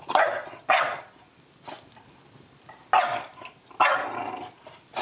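English bulldog puppy barking at a fire in the fireplace: about six short barks in uneven bursts, some louder than others. He is barking at the fire as something strange and unwelcome.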